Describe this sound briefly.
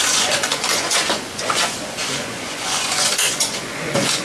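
Scissors cutting a paper worksheet: a string of short, irregular snips with paper rustling between them.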